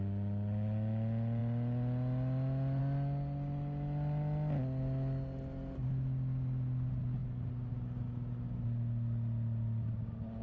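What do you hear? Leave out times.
Yamaha Tracer 900 GT's three-cylinder engine, breathing through an Akrapovic titanium full exhaust with the dB killer removed, pulling under throttle.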